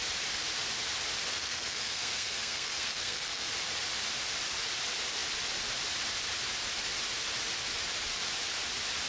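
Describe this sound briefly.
Small man-made waterfall pouring over rocks into a stream.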